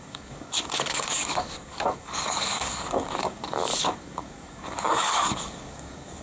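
A paper page of a picture book being turned and smoothed flat by hand: a series of soft rustles and swishes.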